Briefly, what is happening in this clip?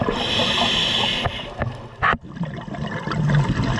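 Scuba diver breathing through a regulator underwater.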